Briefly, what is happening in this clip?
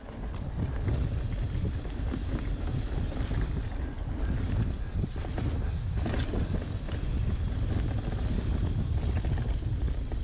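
Wind buffeting the camera microphone on a mountain bike ridden fast down dirt singletrack, together with the tyres rolling on the trail.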